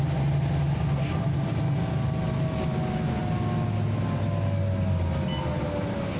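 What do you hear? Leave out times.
Mercedes-Benz O405G articulated bus's ZF gearbox howling, heard inside the cabin: a loud, long-drawn whine of several tones that slowly falls in pitch as the bus slows, over the low drone of the engine.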